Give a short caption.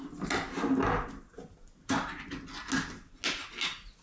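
A can of condensed cream of chicken soup being opened by hand, its metal lid pried up and peeled back. About half a dozen sharp clicks and crackly scrapes come one after another.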